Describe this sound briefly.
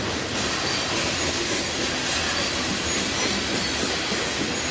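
Loaded coal hopper cars of a freight train rolling past on the rails: a steady rumble of wheels on track with light clicking, and scattered brief high wheel squeals.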